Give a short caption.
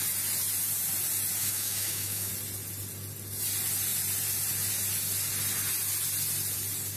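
Thin rice-flour dosa batter sizzling loudly as it is poured onto a hot tawa, starting suddenly.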